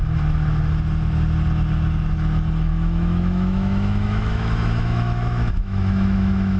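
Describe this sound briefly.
Motorcycle engine running under way, its note rising and falling with the throttle through the bends.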